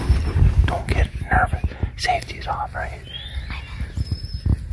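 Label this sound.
whispering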